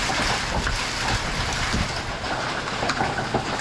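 Marble-sized hail and heavy rain pelting down in a dense, steady clatter, with scattered sharper hits, partly on a metal roof.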